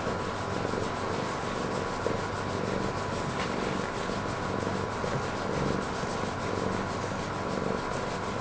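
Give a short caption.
Domestic cat purring steadily while a hand strokes and scratches its fur, with soft rubbing of hand on fur throughout.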